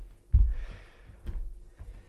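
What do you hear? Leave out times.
A man breathing hard during repeated lunges.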